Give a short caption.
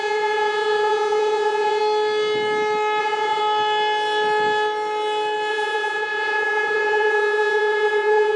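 ASC T-135 AC/DC rotating mechanical warning siren sounding a steady single alert tone as its horn turns, the loudness swelling and easing as it sweeps round.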